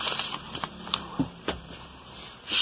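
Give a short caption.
Pages of a paper catalog being turned by hand, rustling and crinkling in about three bursts with small sharp page clicks.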